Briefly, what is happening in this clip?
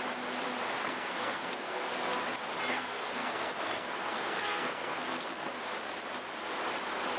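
Heavy rain pouring down, a dense, even hiss that holds steady throughout.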